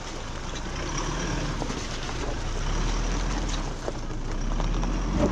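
A vehicle driving over a rough, rocky dirt track: a steady engine and tyre rumble, with a few short knocks and clatters from stones, one about four seconds in and a sharper one near the end.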